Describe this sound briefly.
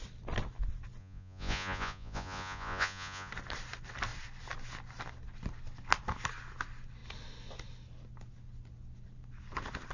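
Sheets of paper rustling and crinkling in irregular bursts as they are handled and leafed through, with sharp clicks and taps among them.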